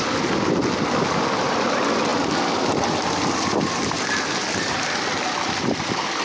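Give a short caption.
Steady splashing of ground-level fountain jets, water falling onto paving stones.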